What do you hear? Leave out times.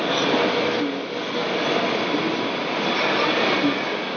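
Steady, even background din of a busy exhibition hall, a continuous mix of crowd noise and machinery with no single sound standing out.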